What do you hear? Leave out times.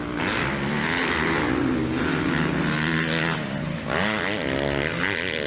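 Motocross bike engines racing, revving up and down as riders accelerate and back off through corners and jumps.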